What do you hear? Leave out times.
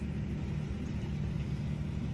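Diesel engine of a harvest tractor or combine running steadily at a constant speed.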